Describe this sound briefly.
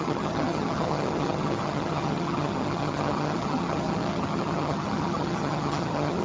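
Cabin noise inside a modern electric streetcar running on street track.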